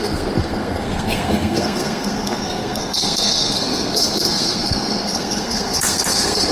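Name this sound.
shoe squeak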